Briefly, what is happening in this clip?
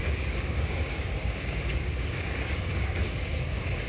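Freight wagons (empty log bogies and container flats) rolling steadily past, a continuous rumble with the clickety-clack of wheels over rail joints.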